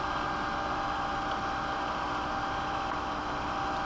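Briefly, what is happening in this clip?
Mk IV VW Golf's 2.0-litre four-cylinder engine idling steadily while warming up to operating temperature during a thermostat test.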